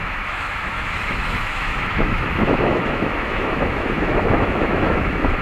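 Wind buffeting the microphone of a bike-mounted camera at speed, over the steady rumble of mountain-bike tyres rolling on asphalt in a pack of riders. The buffeting grows busier about two seconds in.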